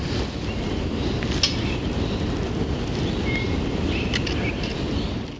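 Wind buffeting the microphone: a steady low rumble, with a few faint clicks.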